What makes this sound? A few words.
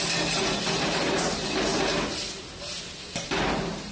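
wok spatula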